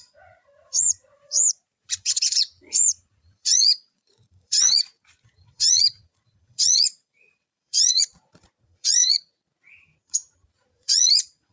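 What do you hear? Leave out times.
Male olive-backed sunbird calling.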